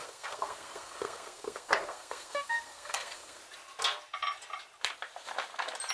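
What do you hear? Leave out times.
A baby sucking on a milk bottle: irregular soft clicks and smacks with rustling of bedding.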